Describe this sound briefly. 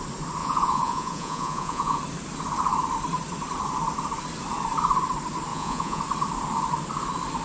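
Forest insects calling.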